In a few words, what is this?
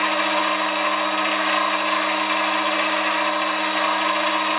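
lathe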